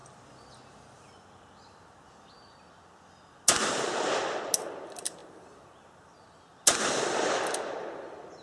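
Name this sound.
revolver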